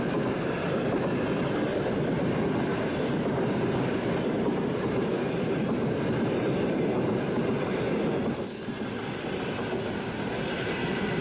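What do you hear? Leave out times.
ЭП20 electric locomotive and its passenger coaches passing at speed.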